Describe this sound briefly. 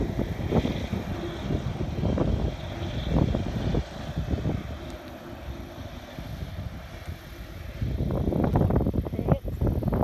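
Wind buffeting the microphone in irregular gusts, over the faint, distant sound of a widebody jet airliner's engines as it taxis.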